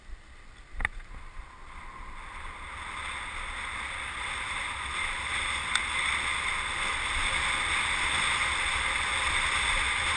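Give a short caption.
Wind rushing over the microphone of a camera moving at speed.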